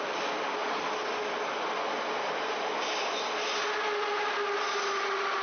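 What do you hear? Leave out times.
Moscow metro 81-717/714 "Nomernoy" train running in a tunnel, heard from inside the car: a steady loud rumble of wheels and motors.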